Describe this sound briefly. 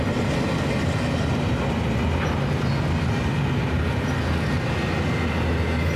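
Double-stack intermodal freight train rolling past at close range: steel wheels clattering over the rail joints under loaded container well cars.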